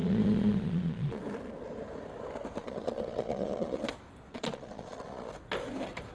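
A vehicle engine's steady hum that cuts off after about a second, then skateboard wheels rolling on pavement, with two sharp clacks of the board about a second apart near the end.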